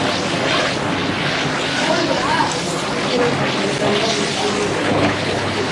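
Restaurant dining-room ambience: a steady hiss of room noise with faint, distant voices talking.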